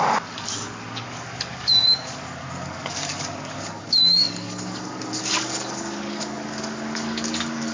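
A loud rushing noise cuts off about half a second in. Then come three short, high, squeaky chirps, one to two seconds apart, over faint scattered clicks and a low hum in the second half.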